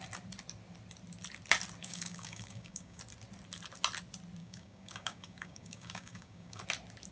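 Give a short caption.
Plastic wrapping being crinkled and torn open by hand: a long run of irregular, faint crackles and snaps, with a handful of sharper ones.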